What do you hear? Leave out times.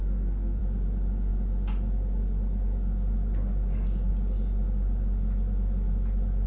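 Steady low roar of a lit glassworking bench torch, with a few sharp, brief clicks of glass rods touching.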